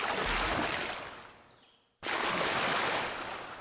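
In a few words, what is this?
water splash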